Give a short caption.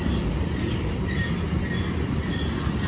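BNSF freight train rolling past: a steady low rumble of the cars on the rails.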